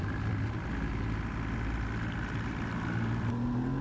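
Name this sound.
outboard motor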